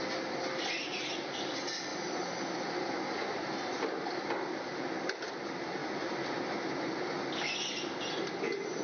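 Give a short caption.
Pillar drill boring through metal motorcycle front sprockets, against a steady clattering din of workshop machinery.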